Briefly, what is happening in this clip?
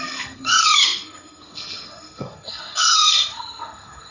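Young Alexandrine parakeet calling.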